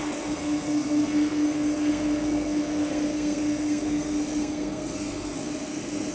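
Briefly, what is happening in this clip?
Hydraulic pump unit of a 400-tonne deep drawing press running with a steady hum, with stretches of louder hiss coming and going.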